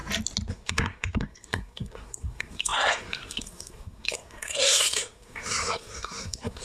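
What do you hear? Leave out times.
Close-miked mouth sounds of someone eating a halwa puri meal: irregular wet chewing clicks and biting, with a few louder bursts spread through.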